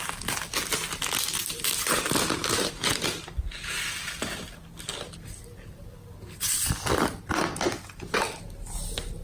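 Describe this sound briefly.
Hands squeezing and pulling apart a soft squishy toy and a lump of pink clay, giving crackling, tearing sounds in four irregular bursts with short quiet gaps between.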